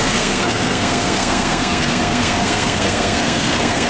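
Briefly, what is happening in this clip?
Steady mechanical din of a garbage-sorting plant: a conveyor belt loaded with rubbish and its machinery running continuously, with a faint steady hum underneath.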